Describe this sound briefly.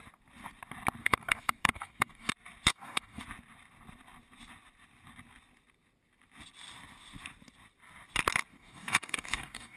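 Rustling and scraping of a GoPro camera worn by a dog as the dog moves about, with sharp clicks and knocks against the housing.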